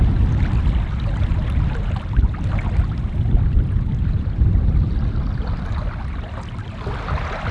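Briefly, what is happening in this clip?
Wind buffeting the microphone over small waves lapping at a stony shore.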